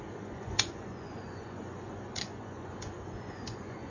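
Sharp plastic clicks, about five of them at uneven intervals, from the length-adjustment knob of a Philips BT3221/15 trimmer's comb attachment clicking through its settings; the motor is off.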